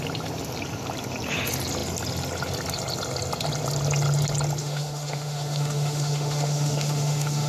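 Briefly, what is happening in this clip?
Sliced potatoes frying in hot oil in a pot over a wood fire: the oil sizzles and bubbles steadily, with scattered small crackles.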